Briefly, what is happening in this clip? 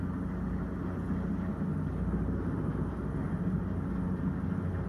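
Helicopter hovering during a rooftop lift, heard as a steady low drone of rotor and engine, muffled through a closed window.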